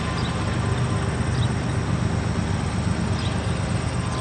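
Freight train's lead diesel locomotive running with a steady low rumble as it approaches slowly. A few faint high chirps sound over it.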